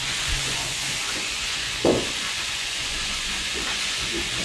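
Chopped onions frying in melted smen (clarified butter) and oil in a stainless steel pot: a steady sizzle, with a brief knock about two seconds in.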